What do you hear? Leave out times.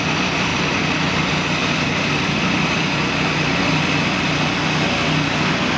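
Norwood Frontier OS-27 manual bandsaw mill running, its gasoline engine driving the band blade with a loud, steady drone.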